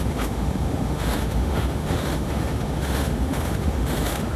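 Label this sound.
pencil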